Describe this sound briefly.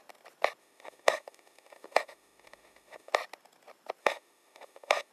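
Embroidery needle poking through fabric stretched taut in an embroidery hoop during hand stitching.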